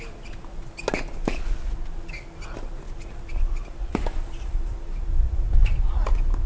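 Tennis ball struck back and forth with rackets during a rally: sharp pops a second or two apart, the clearest about a second in, again half a second later, and just after four seconds, over a faint steady hum.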